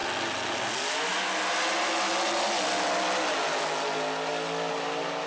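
Two drag racing cars launching side by side from the starting line about half a second in and accelerating hard down the track at full throttle, the engine note dropping in pitch a couple of times at the gear changes. The sound begins to fade near the end as the cars pull away.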